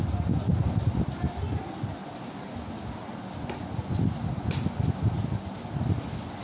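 Hand knitting with metal needles close to the microphone: soft, irregular rustling and handling of yarn and needles as stitches are purled, with one sharp click of the needles about four and a half seconds in. A steady high-pitched tone runs underneath.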